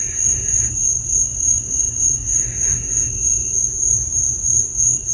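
Crickets trilling steadily in one high, continuous tone, with faint rustling at times.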